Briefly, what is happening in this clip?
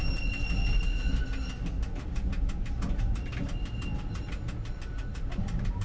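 Bus engine running steadily under way, a low, evenly pulsing rumble heard from the driver's cab.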